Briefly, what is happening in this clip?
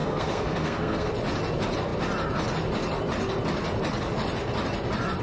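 Calico Mine Train ore cars running on their steel track, a loud steady rumble with a rapid, continuous clatter of wheels and track.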